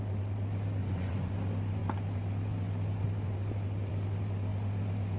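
A steady low hum over an even hiss of background noise, with a couple of faint small clicks about two and three seconds in.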